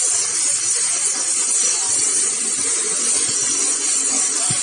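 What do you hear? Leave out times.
Steady hiss of compressed air and atomised paint from a gravity-feed spray gun spraying a car's front bumper, with a few faint clicks.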